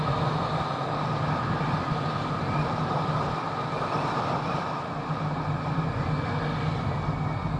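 Bajaj Dominar motorcycle's single-cylinder engine running steadily at cruising speed, with road and wind noise.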